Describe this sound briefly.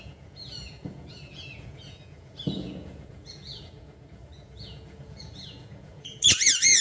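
Alexandrine parakeet calling: a string of soft chirps.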